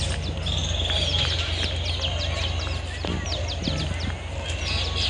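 Small birds chirping in quick, repeated short falling notes, with a brief rapid trill about a second in.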